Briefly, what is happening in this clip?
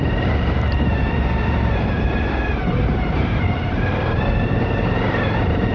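Suzuki V-Strom 1000's V-twin engine running steadily under way, its pitch dipping and recovering slightly a few times, over a deep rumble from the ride.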